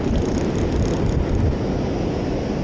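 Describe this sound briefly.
Wind buffeting the microphone over steady surf wash on the shore, with several short spells of high whirring from a spinning reel being cranked.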